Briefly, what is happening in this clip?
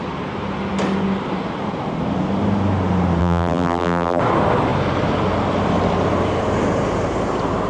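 Diesel engines of a tracked excavator and a site dumper working, revving up and down under load over a steady engine drone.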